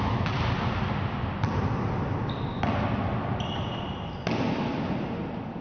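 Basketball bouncing on a hard court floor, a handful of single bounces at irregular intervals rather than a steady dribble, each echoing off the walls of a small enclosed court.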